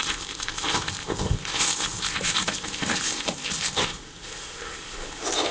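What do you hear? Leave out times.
Water splashing and streaming into a steel bowl as minced chicken is rinsed and wrung out in a cloth.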